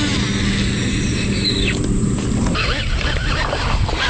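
A baitcasting rod cast, with a sharp swish at the start, followed by a steady low hum that stops about two-thirds of the way through.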